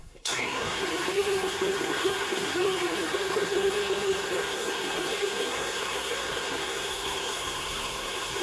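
KitchenAid stand mixer with a dough hook switched on about half a second in. Its motor rises briefly to speed, then runs steadily as it mixes flour into dough.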